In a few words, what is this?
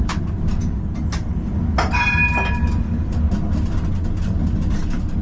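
tram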